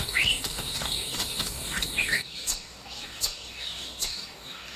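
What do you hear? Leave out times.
A steady high insect-like hiss with a quick run of short rising calls.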